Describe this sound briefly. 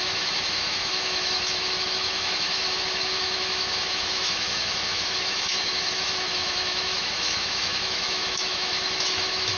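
Sewer hydro-jetter running steadily while jetting roots out of a sewer main: an even mechanical hum with a constant mid-pitched tone.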